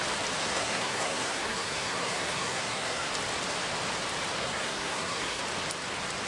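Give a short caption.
Steady rain, an even, unbroken hiss of falling drops that holds the same level throughout.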